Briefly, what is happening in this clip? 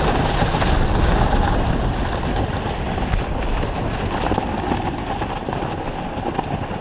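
Snowboard base sliding over snow.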